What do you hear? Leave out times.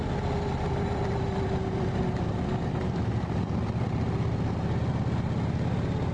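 Steady engine and road noise of a vehicle cruising along a paved road, heard from inside behind the windshield: a constant low drone.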